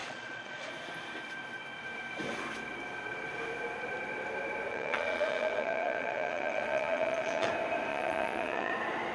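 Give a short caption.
Electric commuter train pulling away in a tunnel: its traction motors whine.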